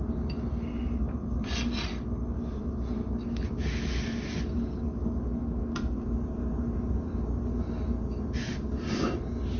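Chopsticks scraping and tapping inside an open metal sardine tin and on a ceramic plate as oily sardines are lifted out and laid down: a few short scrapes, one longer about three and a half seconds in, and a single sharp click about five and a half seconds in.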